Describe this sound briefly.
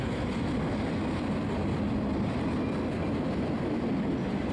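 Autorack freight cars rolling past close by: a steady, loud rumble of steel wheels on rail with a steady hum underneath.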